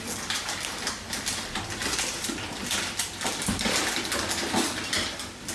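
Soft rustling and scattered small clicks of a paper instruction booklet being handled and its pages turned.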